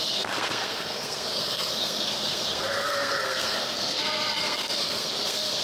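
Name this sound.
sheep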